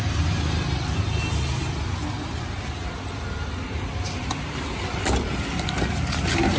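Steady low rumble with one sharp knock a little under five and a half seconds in, and a few faint ticks around it.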